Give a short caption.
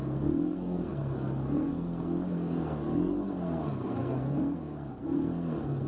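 Honda TRX350 FourTrax quad's single-cylinder four-stroke engine running at low speed.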